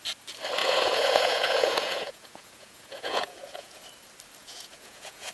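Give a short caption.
Handling noise from a small action camera being moved over a model railway layout.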